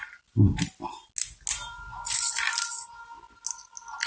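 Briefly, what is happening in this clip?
Multimeter test probes clicking and scraping against the metal legs of a power transistor.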